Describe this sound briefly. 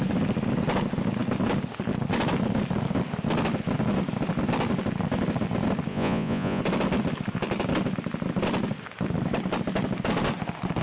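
Machine gun firing long, rapid bursts of automatic fire, the shots packed closely together.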